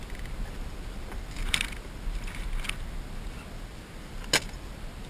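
A handful of short, sharp clicks and taps of fishing gear and a landing net knocking against a plastic kayak, spaced a second or so apart, the sharpest near the end, over a low steady rumble.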